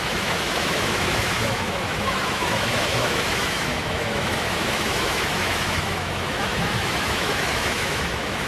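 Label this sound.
fountain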